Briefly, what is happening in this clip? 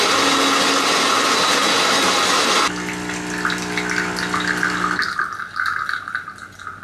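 Fully automatic espresso machine making a shot.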